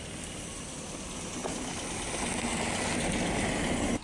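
Steady low outdoor background rumble with one sharp click about one and a half seconds in, growing slightly louder toward the end.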